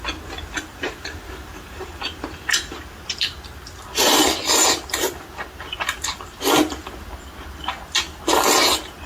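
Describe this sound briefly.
Someone eating rosé maratang noodles: several short, loud slurps of noodles and broth, with quiet chewing and small clicks between them.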